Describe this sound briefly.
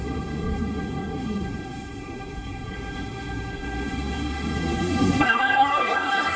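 Mercedes-Benz Actros fire engine's diesel engine rumbling and building as the truck pulls out.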